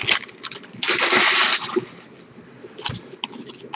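A foil trading-card pack crinkles as it is torn open, then a steady rustle for about a second as the stack of cards slides out of the wrapper. A few faint ticks follow as the cards are handled.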